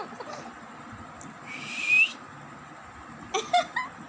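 Baby's high-pitched coos, short sounds that fall in pitch, with a breathy squeal about two seconds in.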